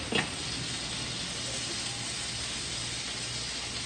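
Pancake batter frying in a hot pan, a faint steady sizzle with a low hum beneath it. There are a couple of light knocks right at the start.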